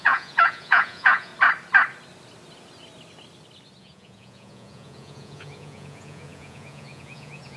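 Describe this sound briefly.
Wild turkey tom gobbling.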